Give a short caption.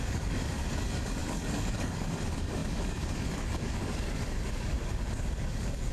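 Freight cars of a passing train rolling by: tank cars, flatcars and covered hoppers, their steel wheels making a steady rumble on the rails.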